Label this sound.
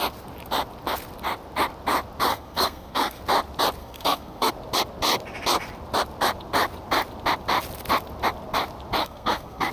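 hedgehog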